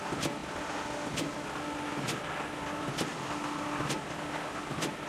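Concrete pump truck running steadily, with a sharp knock about once a second as the pump strokes.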